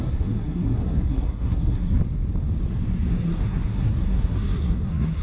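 Wind buffeting the microphone of a motorcycle-mounted camera while riding, heard as a steady low rumble with the bike's road and engine noise mixed in.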